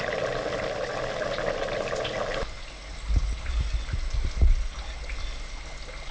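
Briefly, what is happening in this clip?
Cooking at a wood-fired stove: the fire crackling under a clay pot.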